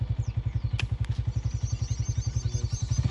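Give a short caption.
A small engine runs with a steady rapid thudding.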